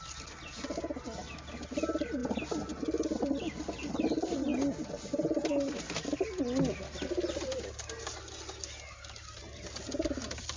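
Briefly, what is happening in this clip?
Domestic pigeons cooing over and over.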